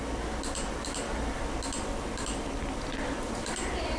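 Computer mouse clicking: about eight sharp clicks, several in quick pairs, over a steady low background hum.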